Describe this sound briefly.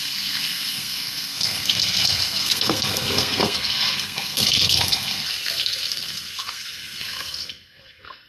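Kitchen faucet running into a stainless steel sink.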